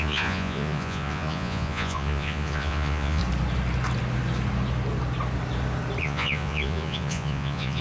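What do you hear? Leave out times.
Ducklings peeping: a few short high calls scattered through.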